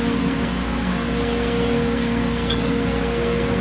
On the first Wednesday of every month in the state of Minnesota the outdoor warning sirens are tested at 1pm. This is a recording of one such test. Shortly after the test concludes a street cleaner comes by to clean all the sand from the winter off the streets. This is a true sign of spring
Minnesota, United States, 4 May 2022, 12:46